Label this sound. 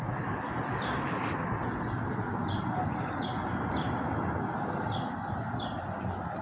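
bird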